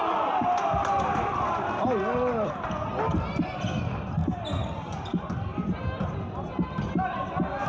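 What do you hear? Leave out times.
A basketball dribbled on a hardwood gym floor, with repeated sharp bounces, over the voices and shouts of spectators and players in the gymnasium.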